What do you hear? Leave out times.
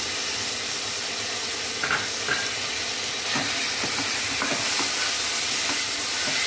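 A steel spoon stirring and scraping through sprouted horse gram and chopped vegetables in a stainless-steel pressure cooker, with scattered light clinks of spoon on metal, over a steady hiss.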